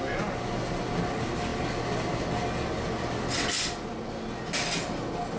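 Jet metal-cutting bandsaw running steadily without cutting, a constant motor hum. Steel plate pieces clank sharply twice, loudest about three and a half seconds in and again about a second later.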